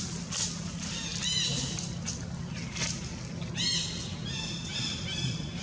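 Dry leaves crackling as a baby macaque handles them, with short high chirping calls several times, a run of them near the end.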